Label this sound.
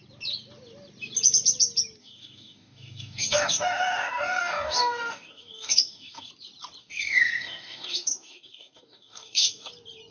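rooster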